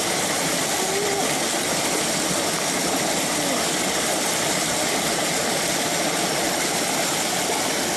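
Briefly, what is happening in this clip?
Stream water flowing steadily.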